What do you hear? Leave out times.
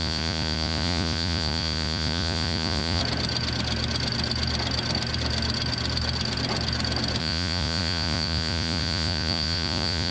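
Milling machine running with a fly cutter skimming the deck face of a Kawasaki X2 650 aluminium cylinder block, a steady machining sound with a rapid knocking chatter from the interrupted cut.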